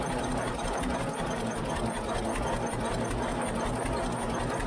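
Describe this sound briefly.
1922 International Harvester Titan 10-20's twin-cylinder engine running steadily as the tractor is driven along, with a regular clatter of sharp ticks from its firing and valve gear.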